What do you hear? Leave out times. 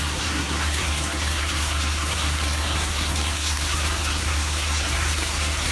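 Koi pond water: a bubbler fountain and a small stone waterfall splashing and trickling steadily into the pond, over a steady low rumble.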